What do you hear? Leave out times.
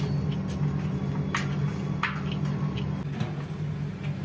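A steady low mechanical hum from a motor or engine.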